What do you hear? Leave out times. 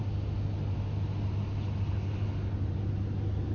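Steady cabin drone of a light high-wing airplane's piston engine and propeller in cruise flight: a loud, constant low hum that holds the same pitch throughout.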